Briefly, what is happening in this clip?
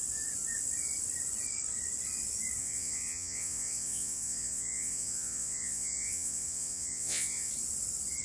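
Steady high-pitched insect chorus running throughout.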